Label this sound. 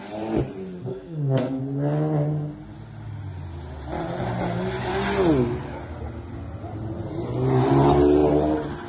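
car engine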